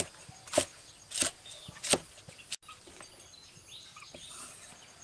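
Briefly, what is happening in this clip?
Cleaver chopping vegetables on a thick wooden chopping block.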